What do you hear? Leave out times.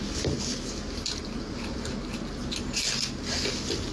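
Close-up eating sounds: wet chewing and lip smacking on fatty meat, with plastic gloves crinkling as the hands tear the meat, giving many short, irregular clicks and crackles.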